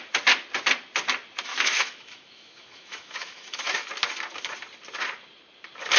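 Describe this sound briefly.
Sheets of printer paper crinkling and crackling as a cat treads on them and pushes into a printer's paper tray, in three long spells of rapid crackles with short pauses between.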